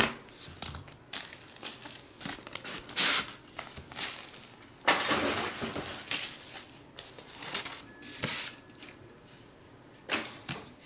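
Cardboard box and packaging being handled as a trading card box is opened: intermittent rustling, scraping and crinkling, with louder bursts about three seconds in and again around five to six seconds in.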